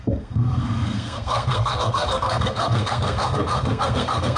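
A coin scratching the coating off a 200X scratch-off lottery ticket. A single tap just after the start, then a fast, continuous run of rasping back-and-forth strokes.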